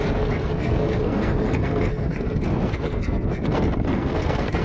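Wind buffeting the microphone: a loud, dense rumble with no break. Faint regular ticks and a thin steady tone sit under it in the first half.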